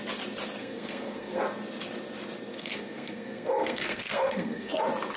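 A few short dog-like barks: one about one and a half seconds in and several more between three and a half and four and a half seconds in. From about three and a half seconds in, sharp crinkling of the plastic agar-agar sachet being handled and opened.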